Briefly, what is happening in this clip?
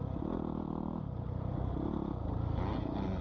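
Motocross bike engine launching hard.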